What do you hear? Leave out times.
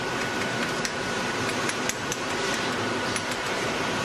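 Hot spring-coiling machine running as a red-hot steel bar winds onto the mandrel: a steady machine noise with a constant high tone and frequent sharp metallic clicks and knocks.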